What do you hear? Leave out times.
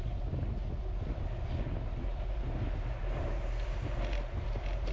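Heavy wind buffeting on the microphone: a loud, steady low rumble with a hiss over it and many scattered clicks and rattles.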